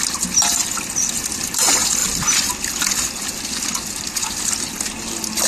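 Shallow water splashing and trickling around hands picking fish out of a net into plastic baskets, with a few short, sharper splashes. Near the end a basket is lifted out of the water.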